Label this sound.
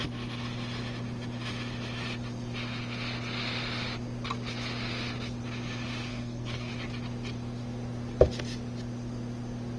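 electrical hum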